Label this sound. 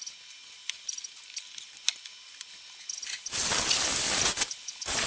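aerosol can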